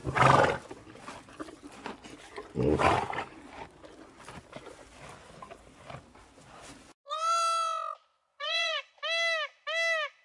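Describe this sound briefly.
Animal calls.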